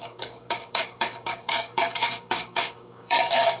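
Metal spoon scraping and clinking inside a can of condensed cream of mushroom soup, scooping out the thick soup. A quick, irregular run of clicks and scrapes, several each second, for about three seconds.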